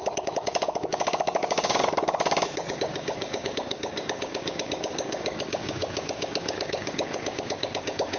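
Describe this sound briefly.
Honda CG125 single-cylinder four-stroke engine running with its exhaust silencer off, just after its cylinder head was refitted and before the tappets are set. It runs at raised revs for a while.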